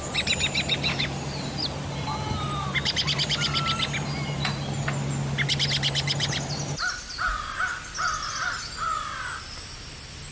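Birds singing: three bursts of a fast trill, about ten notes a second, over a steady low hum. The hum cuts off about six and a half seconds in, and lower slurred calls follow.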